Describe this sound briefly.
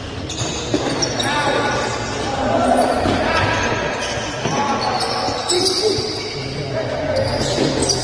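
Futsal ball struck and bouncing on an indoor court, with several sharp kicks standing out, among players' indistinct shouts, all echoing in a large hall.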